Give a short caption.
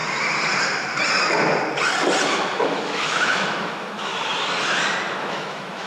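Radio-controlled stadium truck running laps on a dirt track: a steady high motor whine and tyre noise rising and falling with the throttle, broken by several sharp thumps and knocks.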